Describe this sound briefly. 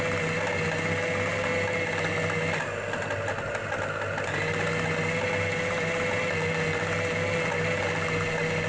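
Anex electric food chopper's motor running steadily as it grinds mutton mince with onion and spices into a smooth kofta paste.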